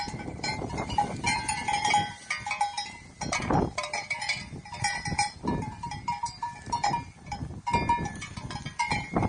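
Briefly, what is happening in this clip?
A flock of sheep wearing neck bells moving about, the bells clanking again and again at uneven intervals.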